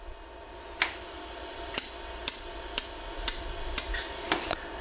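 Pulsed laser welder firing on a 14K yellow gold ring seam: a run of sharp ticks, one per laser pulse, about two a second from about a second in, with a faint high whine under them. Each tick is a weld spot going into the joint while a core weld is built up.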